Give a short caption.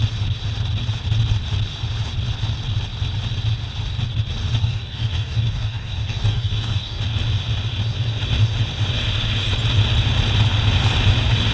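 Touring motorcycle running at road speed, a steady engine drone under constant wind rush at the mounted camera.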